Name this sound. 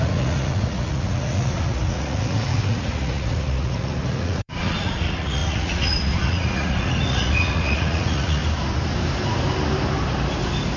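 bus engine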